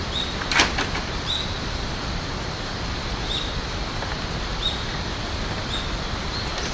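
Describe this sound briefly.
Outdoor ambience.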